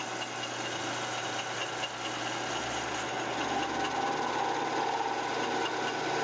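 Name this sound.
metal lathe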